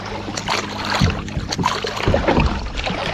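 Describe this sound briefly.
Water splashing and lapping around a kayak, with irregular small splashes and drips.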